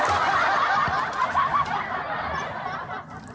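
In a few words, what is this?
laughter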